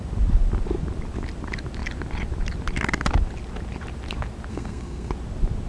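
Cat chewing and crunching dry cat food right beside a microphone, picked up and boosted by a home-built LM324 op-amp microphone amplifier. The chewing comes as a run of irregular crunchy clicks over a steady low hum.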